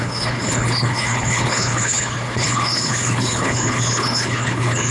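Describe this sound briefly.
Diesel engine of a Sumitomo SH210 hydraulic excavator running steadily at work, a constant low hum.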